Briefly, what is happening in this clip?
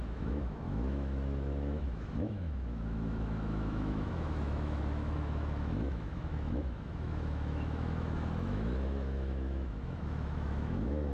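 Kawasaki Z900 inline-four with an aftermarket exhaust, idling low and revved up briefly several times as it creeps through traffic; each rev climbs and drops back quickly.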